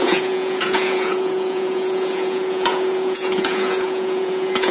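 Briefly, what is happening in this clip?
Mixed vegetables sizzling in a steel pan as a spatula stirs them, knocking against the pan about a dozen times at uneven intervals. A steady hum from the induction cooktop runs underneath.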